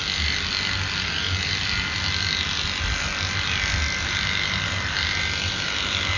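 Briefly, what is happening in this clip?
Electric dog-grooming clippers fitted with a 3F blade running steadily, a constant buzz as they cut through a dog's curly coat.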